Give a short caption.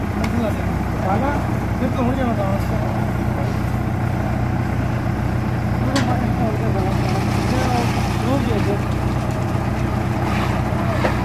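Tractor engine running steadily while it drives a tractor-mounted concrete mixer, with voices in the background.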